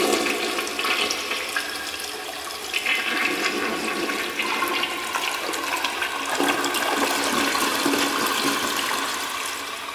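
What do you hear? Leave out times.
Toilet flushing.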